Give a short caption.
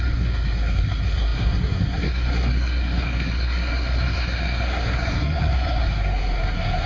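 Classic rally cars' engines running at low speed as the cars creep forward, a steady low rumble under voices of the onlookers.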